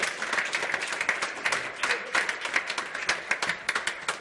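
Audience applauding: dense, fast hand-clapping from many people.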